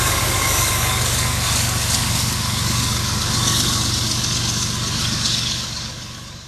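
A freight train's trailing diesel locomotive running past with a steady low engine drone, then fading away near the end.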